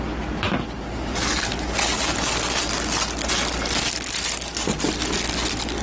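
Clear plastic bag crinkling as it is handled and pulled at to get a small power adapter out, a dense crackle from about one and a half seconds in. A single light knock comes about half a second in.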